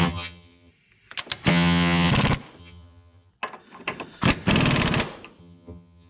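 Impact wrench hammering in three bursts of about a second each, running down and tightening the nuts on an engine mount's studs.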